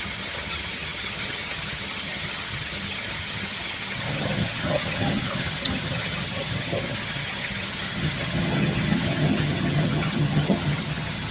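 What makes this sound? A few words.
thunderstorm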